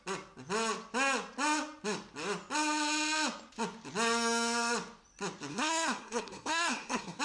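A wordless tune in a single voice-like line: short notes that swoop up and down in pitch, with a few longer held notes, the last one near the end.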